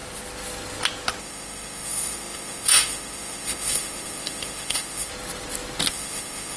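Steel parts clicking and clinking as a bolt and roller are fitted to a steel arm by hand. One sharp, loud click comes about two and a half seconds in, with a few lighter ticks before and after it.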